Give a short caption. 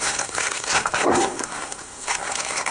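Clear plastic bag crinkling and rustling as it is handled: the wrapping of a new automatic transmission filter being opened.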